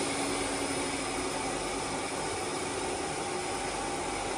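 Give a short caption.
TR-8000 fog humidifier running steadily as it blows thick mist: a constant motor hum over an even rush of air.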